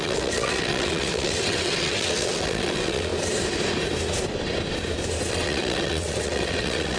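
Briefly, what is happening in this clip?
Crude oil tank cars of a freight train rolling past close by: a steady rumble of steel wheels on rail, with irregular clicks and clacks over it.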